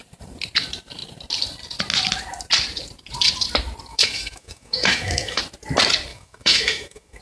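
Footsteps on wet concrete and grit: faint, irregular scuffing steps roughly one every half-second to second, the loudest a little past the middle.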